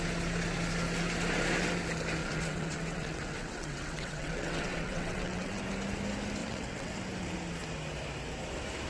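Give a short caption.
Heavy-haul diesel tractor units with multi-axle trailers.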